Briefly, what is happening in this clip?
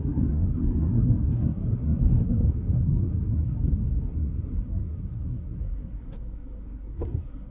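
A car being driven, heard from inside the cabin.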